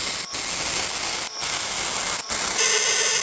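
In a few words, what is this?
MIG welder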